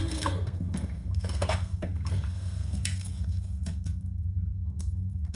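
Sewing machine stitching, the needle clicking about four times a second over a motor whine that slows and stops about half a second in. Then fabric rustling and a few sparse light clicks as the piece is pulled from under the foot and the threads handled, over a steady low hum.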